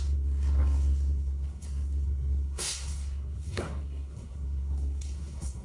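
A cotton rope rasping across a wooden floor in a kitten's tug-of-war: about five short swishes, over a steady low rumble.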